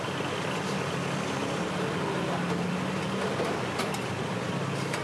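Steady low rumble of street traffic with a hum underneath, and a few light clicks about three and a half and four and a half seconds in.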